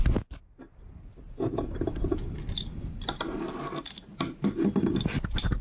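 Scattered clicks, knocks and scraping from handling airsoft gun parts and a screwdriver on a wooden table. A short pause about half a second in, then the handling noise picks up again.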